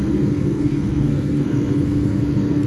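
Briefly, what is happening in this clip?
Cabin noise of a Boeing 787-9 with Rolls-Royce Trent 1000 engines at low thrust while the jet rolls slowly on the ground: a steady rumble with a low hum, not spooling up.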